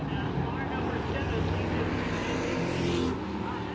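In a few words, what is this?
race car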